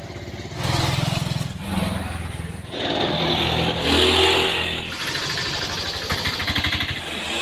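Motor scooter engine passing close by. It comes in about half a second in, swells to its loudest around the middle, then fades.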